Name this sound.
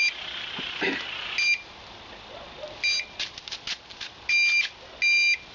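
locator beeper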